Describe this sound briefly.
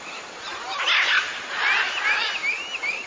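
Birds calling in forest: a scatter of short chirps and whistled notes that glide up and down, with several louder bursts, the loudest ones late on.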